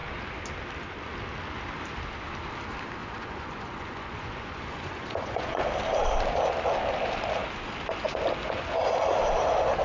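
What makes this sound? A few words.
whisper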